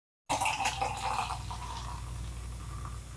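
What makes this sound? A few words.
beer pour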